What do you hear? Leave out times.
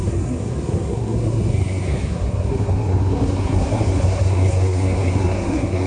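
Diesel locomotive hauling a passenger train into the station: the engine's low drone grows steadily louder as it approaches.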